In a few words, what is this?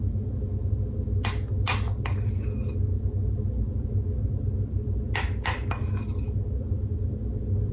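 spoon and bowl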